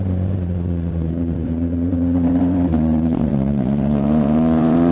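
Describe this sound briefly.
BMW R1250GS Adventure's boxer-twin engine working hard: it accelerates in several runs with the pitch climbing, drops sharply at each gear change.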